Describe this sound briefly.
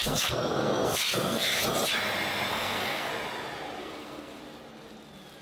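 Hoover Discovery bagless cylinder vacuum cleaner running at maximum power.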